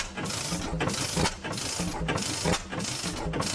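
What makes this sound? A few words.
stationary engine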